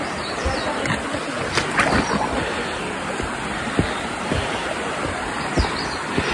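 Footsteps of a hiker walking on a dirt forest trail, soft thuds about every half second, with a louder scuff about one and a half seconds in, over the steady rush of a nearby stream.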